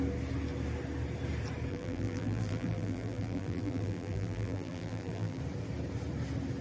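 Steady mechanical hum with a constant low rumble underneath. Faint crowd chatter sits in the background.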